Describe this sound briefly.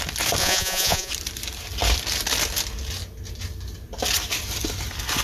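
Clear plastic packaging crinkling and rustling as a rolled diamond-painting canvas is slid out of its plastic sleeve and unrolled.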